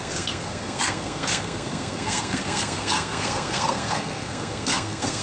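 Wooden spatula scraping and pushing a crumbly ground mixture around a nonstick pan as milk is worked in, in faint, irregular scratching strokes about two or three a second.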